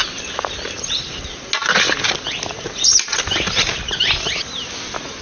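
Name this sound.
spatula mixing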